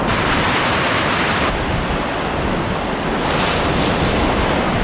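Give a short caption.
Waves surging and washing in, with wind buffeting the microphone.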